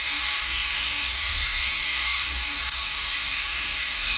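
Small battery-powered facial hair remover running against the skin of the upper lip: a steady electric buzz.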